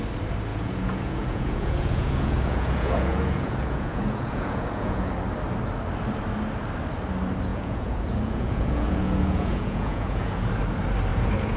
Berlin: Vermessungspunkt Friedelstraße / Maybachufer - Klangvermessung Kreuzkölln ::: 08.05.2012 ::: 16:00
Berlin, Germany, 8 May 2012, 16:00